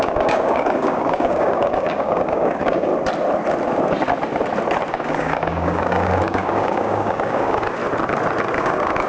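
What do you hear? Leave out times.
Skateboard wheels rolling steadily over pavement, a continuous gritty noise with a few faint clicks.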